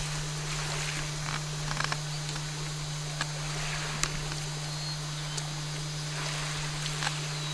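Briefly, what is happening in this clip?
A steady low hum over faint water and wind noise.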